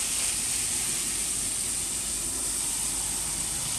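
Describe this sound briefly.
Steady hiss of a garden hose spraying water through the fins of an outdoor AC condenser coil, rinsing out clogged hair and grime.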